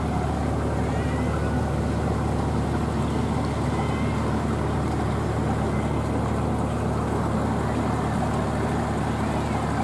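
A boat engine running steadily nearby, a low, even drone.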